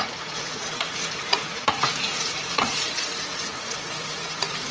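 Green bell pepper pieces sizzling in hot oil in a stainless steel pot, with a wooden spoon knocking and scraping against the pot several times as the pieces are stirred and scooped out.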